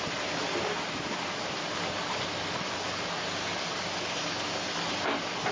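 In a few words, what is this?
boat engine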